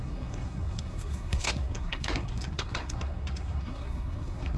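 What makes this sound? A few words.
knocking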